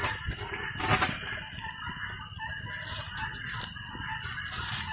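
Fowl clucking and crowing over a steady high-pitched hum, with a short sharp noise about a second in. Dry sticks and straw rustle faintly in the hand.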